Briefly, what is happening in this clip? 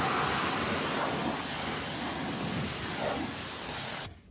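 Pressure-washer jet spraying water against a car's alloy wheel and tyre, rinsing off the cleaning foam. The spray hiss rises and falls as the jet moves.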